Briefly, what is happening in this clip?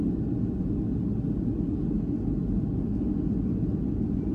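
Steady low rumble in the cabin of a Boeing 757-300 taxiing, its engines running at taxi power.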